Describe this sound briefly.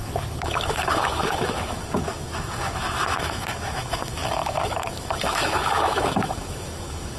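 Canoe paddle strokes swishing through the water several times, with a few sharp knocks in between.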